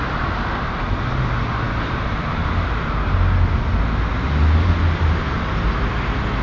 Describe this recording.
Thursday March 19th 2020. San Salvario district Turin, to Valentino, walking on the right side of Po river and back, nine days after emergency disposition due to the epidemic of COVID19. Start at 6:29 p.m. end at 7:15 p.m. duration of recording 46’08”. Local sunset time 06:43 p.m. The entire path is associated with a synchronized GPS track recorded in the (kmz, kml, gpx) files downloadable here: